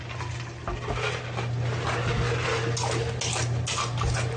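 A man drinking from a large jug, then a run of sharp, wet mouth clicks and lip smacks from about two and a half seconds in as he tastes the drink.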